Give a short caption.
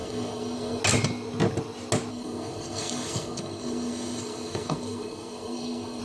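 Enamel pot being handled and set onto a refrigerator shelf: several knocks and clinks of the pot and lid against the shelf.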